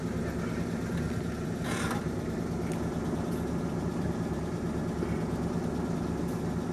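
Off-road 4x4 engine idling steadily, with a brief hiss about two seconds in.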